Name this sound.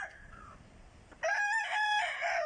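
rooster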